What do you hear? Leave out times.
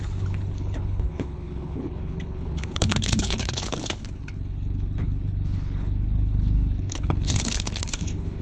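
A car engine running low and steady while its tyre rolls over a plastic toy truck on asphalt, the plastic cracking and crunching under the wheel several times.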